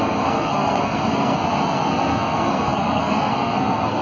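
Electric tram pulling slowly away from the stop close by, a steady rushing noise. Just before the end a brief pitched tone sounds, the loudest moment.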